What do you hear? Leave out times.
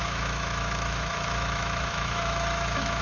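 Kellfri ATV backhoe's engine running steadily while it digs.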